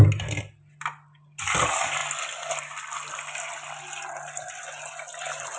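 A short knock in a stainless-steel sink. From about one and a half seconds in, a kitchen tap runs steadily, pouring into a steel bowl of sliced salted jackfruit being rinsed.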